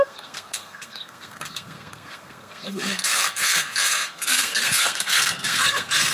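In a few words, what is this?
trampoline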